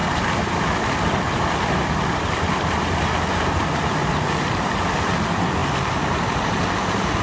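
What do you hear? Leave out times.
Steady outdoor background noise: an even hiss with a faint low hum underneath, unchanging throughout, with no clear duckling peeps or quacks standing out.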